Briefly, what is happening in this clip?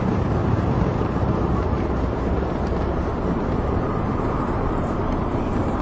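Steady, even rumbling noise of an aircraft cabin in flight.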